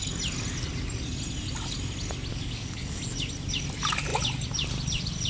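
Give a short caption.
Fish feeding at the water's surface, taking floating food with scattered small pops and slurps, over a steady background of rapid rhythmic chirping.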